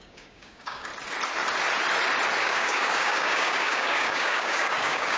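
Audience applauding: it breaks out suddenly about a second in and swells within a second to full, steady applause.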